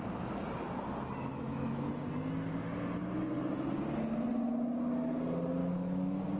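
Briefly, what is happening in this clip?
A car engine revving up as the car accelerates.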